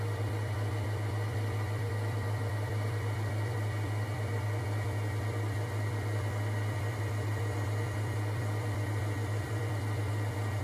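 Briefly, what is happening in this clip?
Boxford metal-turning lathe running at a steady speed: an even, loud electric-motor hum with a steady high whine above it, while the tool takes a light finishing cut on an aluminium part.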